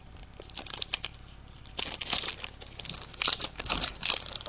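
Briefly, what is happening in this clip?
Foil wrapper of a Panini Select trading-card pack being torn open and crinkled by hand, in short irregular bursts of crackling with quieter gaps between.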